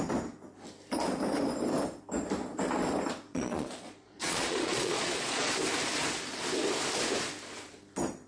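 Ceramic filter media tubes clinking and rattling against each other as they are laid by hand into a Bakki shower tray, in several bouts of clatter with short pauses between.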